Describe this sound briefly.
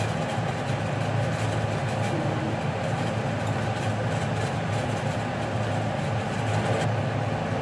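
Steady mechanical hum and hiss from a running appliance, with faint scattered taps and scrapes of a knife cutting through soft espasol in a plastic container.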